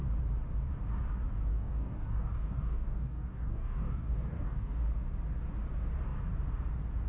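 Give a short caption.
A car driving: a steady, deep rumble of engine and road noise.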